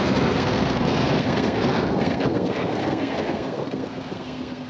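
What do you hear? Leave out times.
Sport motorcycles' inline-four engines heard from the rider's seat while riding, with a rush of wind. First a Suzuki Hayabusa runs at moderate revs, its note rising gently.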